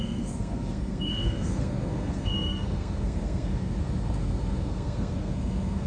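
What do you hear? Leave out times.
Steady low rumble of railway station background noise.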